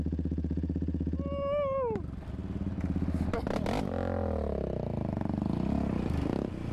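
Sport ATV engines: one idles steadily, a short drawn-out voice call sounds about a second in, then engines rev unevenly with rattling as the quads ride a rough dirt trail.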